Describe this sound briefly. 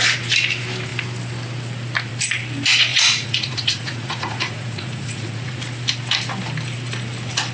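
Small metal fastening hardware clicking and clinking as an M6 button-head screw, spring washer and low-profile flange nut are fitted and tightened to join an Evoflex belt extender to a wheelchair band clamp. Scattered irregular clicks over a steady low hum.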